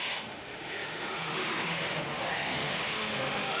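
Pure stock race cars' engines running at speed around a short oval as the leading cars come onto the straight, growing steadily louder.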